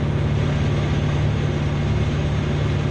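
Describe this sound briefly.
Rotax 912 four-cylinder engine and propeller of a Remos GX light aircraft droning steadily in flight, heard inside the cabin.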